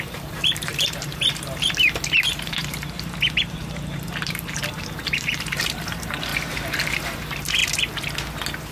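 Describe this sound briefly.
Ducklings peeping over and over in short, high calls as they swim and dabble in a tub of water, over a low steady hum.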